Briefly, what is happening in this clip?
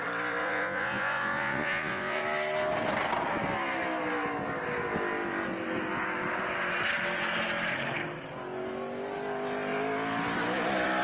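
An ARCA stock car's V8 engine at racing speed, its pitch climbing on each acceleration and dropping as it lifts and shifts through the corners.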